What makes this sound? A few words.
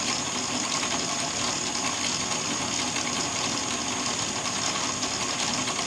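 toy motor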